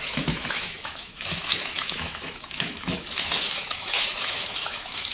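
Disposable plastic gloves crinkling and rustling as hands pull flesh from a jackfruit, with many small clicks.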